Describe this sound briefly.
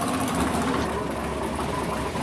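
Supercharged V8 of a blown drag-built Corvette Sting Ray idling loudly as the car rolls slowly.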